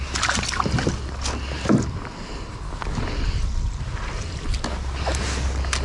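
Gear being handled on a plastic fishing kayak: a few sharp knocks and clicks against the hull, the loudest about two seconds in, with water sloshing as a landing net is dipped in the lake and a steady low rumble of wind on the microphone.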